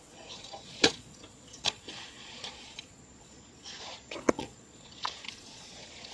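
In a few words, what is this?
fishing gear handling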